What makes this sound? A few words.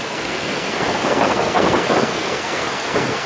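ocean waves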